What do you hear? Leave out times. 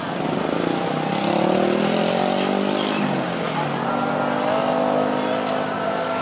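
Several motorcycles and a van driving past close by, their engines overlapping, the pitch rising and falling as they pass and speed up.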